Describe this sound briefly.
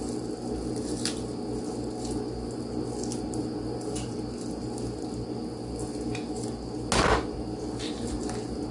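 Cooked chicken being pulled apart by hand: soft, wet tearing and squishing of meat with scattered light clicks, over a steady low hum.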